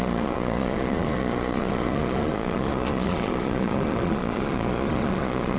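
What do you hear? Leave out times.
TroyBilt riding lawn mower engine running steadily under way.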